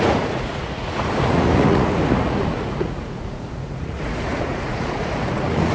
Jiayo, Koto island - In the beach
In the beach, Sound of the waves
Zoom H2n MS +XY